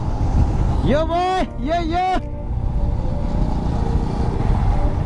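Steady engine and wind rush of a motorcycle on the move. About a second in, a drawn-out 'yo' call rises over it.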